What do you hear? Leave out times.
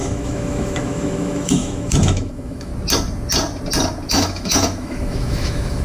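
Bench vise being cranked tight with a wrench to press an oil pickup tube into an oil pump: runs of sharp metallic clicks and creaks, several short runs with pauses between.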